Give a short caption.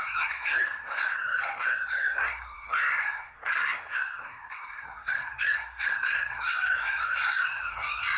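A litter of three-week-old Dalmatian puppies whining and yelping all at once.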